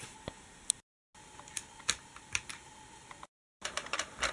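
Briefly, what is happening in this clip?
Toy tram rolling along a wooden track: irregular light clicks and rattles as its wheels run over the rails and sleepers.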